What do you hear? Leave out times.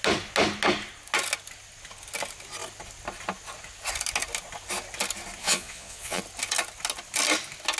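Green bamboo culm being split with a machete whose back is struck with a wooden stick: sharp knocks in quick runs of several, with short pauses between.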